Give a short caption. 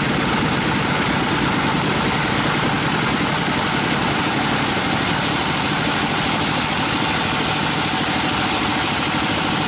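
Band sawmill running steadily, its blade sawing lengthwise through a teak log.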